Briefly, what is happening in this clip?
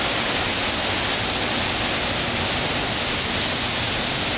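Automatic conveyor car wash running: water jets spraying and big rotating brushes scrubbing a van, a loud, steady rushing noise.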